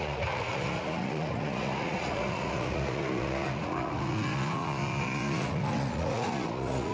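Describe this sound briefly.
Rally car engine working hard up a mountain stage.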